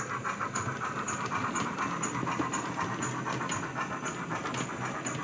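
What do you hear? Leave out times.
Model steam locomotive sound from the DCC sound decoder in a Bachmann OO gauge 94XX pannier tank: quick, even steam chuffs with a hiss as it runs under power.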